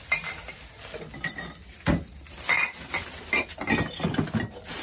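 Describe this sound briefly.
Glass bottles and jars clinking and knocking together as they are handled and gathered into a plastic bag for bottle recycling: a string of irregular short clinks.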